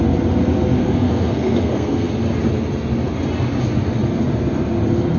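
Steady low rumble of an intercity bus's engine and tyres heard from inside the cabin while it drives, with a faint engine drone that drifts slightly in pitch.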